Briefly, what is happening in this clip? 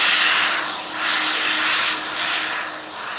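Twin-jet Airbus A330 airliner's engines running as it rolls away down the runway after landing.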